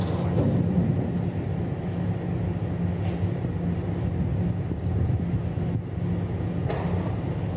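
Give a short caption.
Small wooden boat's engine running steadily, a constant low hum.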